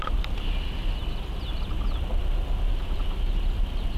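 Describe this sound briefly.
Outdoor roadside ambience.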